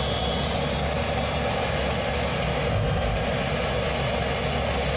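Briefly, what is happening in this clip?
Dryer-vent cleaning blower running at full speed, a steady rush of air through the duct.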